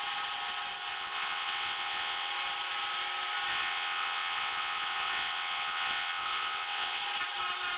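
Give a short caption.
Harbor Freight drill press spinning a small carving bit that grinds out the bowl of a wooden spoon blank: a steady motor whine with the rasp of the bit cutting into the wood.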